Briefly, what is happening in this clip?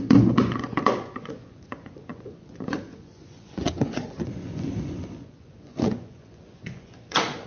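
A plastic toy front-loading washing machine being handled as it is loaded and its door shut: irregular knocks, rustles and sharp plastic clicks.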